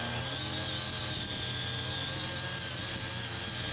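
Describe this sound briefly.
Small petrol engine of a foldable mini power tiller running steadily, its pitch wavering slightly up and down.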